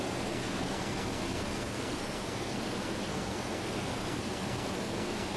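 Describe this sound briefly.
Steady rushing noise with no breaks or strokes, the constant background roar inside a hydroelectric powerhouse.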